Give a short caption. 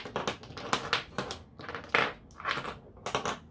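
Plastic packaging crinkling and rustling as small products are handled, with light clicks and knocks of items being picked up and set down.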